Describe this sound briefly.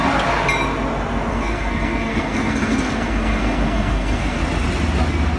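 Passing trains at a station platform: bilevel commuter coaches roll by with a steady rumble of wheels on rail.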